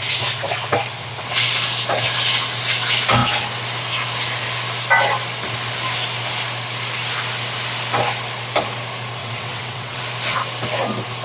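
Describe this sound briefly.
Watercress and garlic stir-frying in a wok: a metal spatula stirring, scraping and now and then clinking against the pan over a sizzle.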